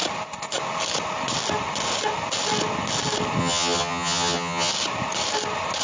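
Stick (arc) welding on a square steel tube frame: the arc crackles and hisses in short regular pulses, about two and a half a second, as the rod is worked along a tack weld.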